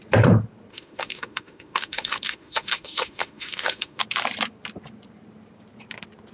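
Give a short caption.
Football trading cards being handled and flicked through one after another, with rustling of a foil card pack. Many short clicks and rustles.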